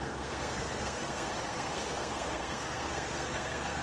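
Engine of a red Brockway tri-axle dump truck running as the truck drives slowly past close by: a loud, steady engine drone.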